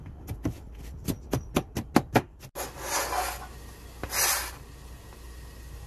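Kitchen knife chopping onion, pepper and carrot on a cutting board, about a dozen quick knocks over three seconds. After a cut, two scraping swishes as the knife blade pushes the minced vegetables off the board into a pan.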